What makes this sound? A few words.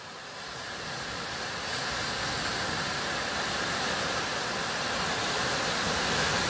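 sea waves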